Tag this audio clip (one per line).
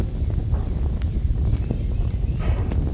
Medieval
flame
Torch
fantasy